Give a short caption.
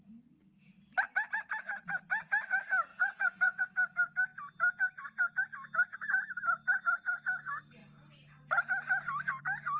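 Chicken calls: long runs of rapid, pitched clucking and cackling, broken by a short pause.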